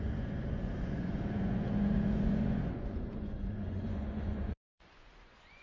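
4WD engine running as it drives slowly, with a steady drone that swells a little about one and a half seconds in. It cuts off abruptly about four and a half seconds in, leaving a faint steady hiss with one short high chirp.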